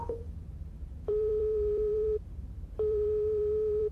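Smartphone on speaker ringing out on an outgoing call: two long beeps of the ringback tone, each a steady single-pitch tone lasting about a second, a little over half a second apart. It is the signal that the other phone is ringing and has not yet been answered. A couple of faint short blips come just at the start.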